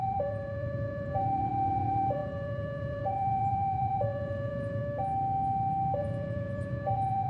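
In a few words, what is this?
crossing alarm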